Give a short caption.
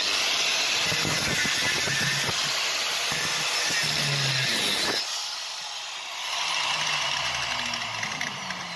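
Angle grinder with an abrasive cut-off disc cutting into the rusted metal chuck of a drill: a knock.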